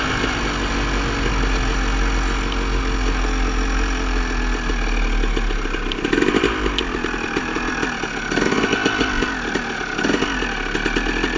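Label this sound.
motorcycle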